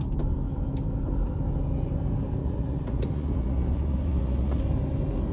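Steady low rumble of a parked car running, heard inside the cabin, with a faint steady hum and a few faint clicks.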